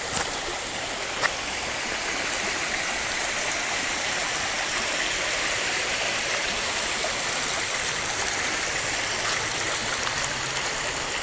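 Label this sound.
creek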